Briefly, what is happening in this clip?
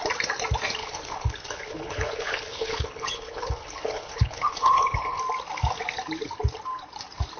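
Water trickling and splashing as sago pith is washed in a palm-frond trough and drains into a tarp-lined pool, fairly faint.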